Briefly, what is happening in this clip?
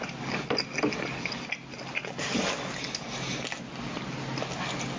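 Close-miked chewing and wet mouth sounds of a person eating chestnut bread, with irregular small clicks, over a steady low hum.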